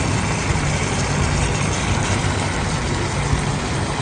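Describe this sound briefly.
Chicken, onion and sauce frying in a nonstick wok, a steady sizzle with a low steady hum underneath.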